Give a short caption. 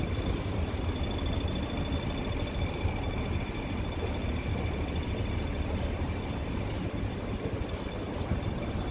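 City street traffic noise, a steady low rumble, with thin steady high-pitched tones running through it.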